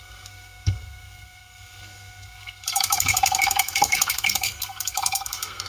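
A paintbrush rinsed in a water jar, clinking rapidly against the glass for about three seconds. A single thump comes about half a second in.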